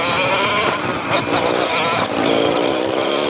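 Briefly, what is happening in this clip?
Dirt bike engines running and revving, the pitch rising and falling again and again with throttle and gear changes.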